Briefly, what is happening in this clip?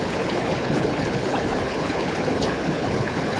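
Shallow river running fast over stones, a steady rush of water, with splashing and sloshing as a wet carpet is dragged and lifted through the current.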